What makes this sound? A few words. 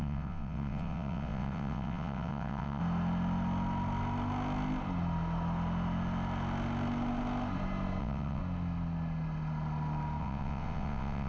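motorcycle engine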